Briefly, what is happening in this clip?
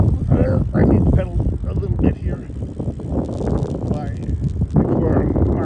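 Wind rushing over a phone microphone on a bicycle coasting downhill at speed, loud and gusty, with broken fragments of a man's voice.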